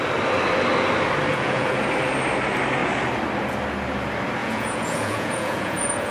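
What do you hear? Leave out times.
City street traffic: cars driving past close by.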